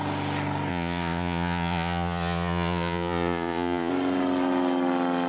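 Piston engine and propeller of a single-engine Cessna flying low overhead: a steady drone whose pitch sinks slowly as the aircraft passes.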